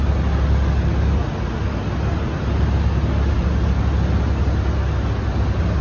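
Diesel engine of a mobile crane running under load with a steady low drone. It eases off briefly just under one and a half seconds in, then picks up again.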